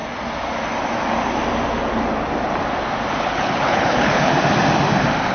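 Porsche cars driving slowly past in turn: a yellow Porsche 968's four-cylinder engine, then a black Porsche Cayenne, engine and tyre noise swelling to its loudest as the Cayenne goes by about four to five seconds in, then fading as it moves away.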